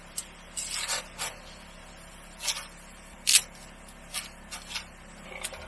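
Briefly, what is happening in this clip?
Cooking at a gas hob.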